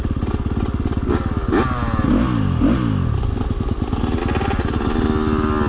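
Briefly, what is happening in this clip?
Husqvarna dirt bike engine under way, accelerating hard. The revs climb and drop back again and again as the rider shifts through the gears.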